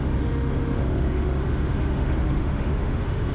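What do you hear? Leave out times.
Honda Super Cub C125's single-cylinder four-stroke engine and exhaust under way.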